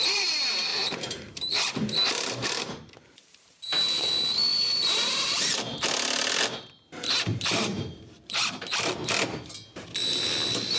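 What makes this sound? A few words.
power drill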